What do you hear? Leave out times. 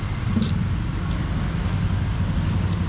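A motor vehicle engine running steadily nearby, a constant low hum.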